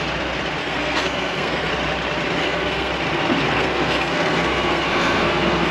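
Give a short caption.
Class 42 Warship diesel-hydraulic locomotive D821 Greyhound running past with its twin Maybach diesel engines, an even low pulsing throb that is loudest as it comes closest.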